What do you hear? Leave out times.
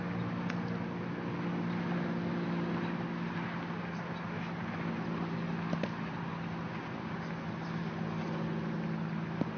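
A steady low engine drone, its pitch slowly sinking as it fades, with a few sharp snaps.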